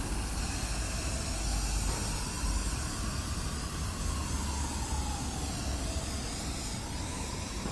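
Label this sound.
spray can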